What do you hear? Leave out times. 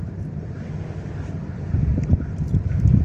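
Wind buffeting the microphone over a steady low drone from a passing cargo ship.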